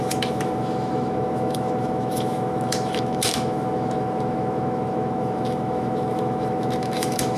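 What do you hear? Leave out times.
Paper planner stickers being peeled off a sticker sheet and pressed onto planner pages: scattered soft rustles, ticks and paper crinkles. A steady hum runs underneath.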